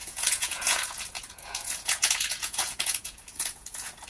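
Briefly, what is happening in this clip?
Foil Pokémon card booster pack wrapper crinkling and tearing as fingers pull at its tough sealed top to get it open.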